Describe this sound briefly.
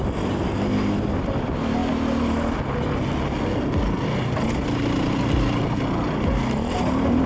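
KTM enduro dirt bike's engine being ridden hard, revving up and down so that its pitch rises and falls several times.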